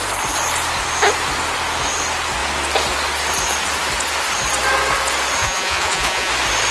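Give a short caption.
Open-air ambience.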